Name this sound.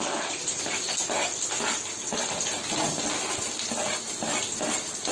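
frying oil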